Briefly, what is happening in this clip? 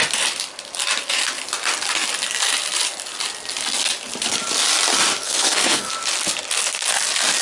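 Black plastic wrapping on a parcel crinkling and tearing as it is cut and pulled off by hand.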